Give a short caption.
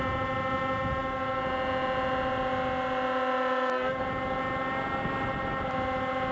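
RC plane's motor and propeller running at steady cruise throttle, a constant high whine, with wind rushing over the wing-mounted camera's microphone.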